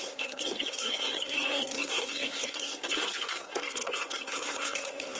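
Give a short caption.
Kitchen knife cutting raw fish fillets on a plastic cutting board: scattered taps of the blade on the board, with high, wavering squeaky scraping.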